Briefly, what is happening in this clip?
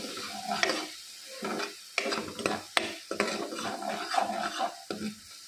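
A steel spoon stirring and scraping masala paste around a non-stick kadai while it sizzles as it fries, with small knocks of the spoon against the pan.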